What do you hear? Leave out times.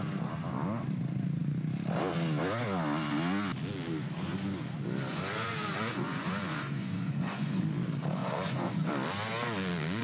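Yamaha YZ250F 250cc four-stroke single-cylinder motocross engines under hard throttle. The pitch climbs and drops again and again as the riders rev, shift and chop the throttle on the dirt track.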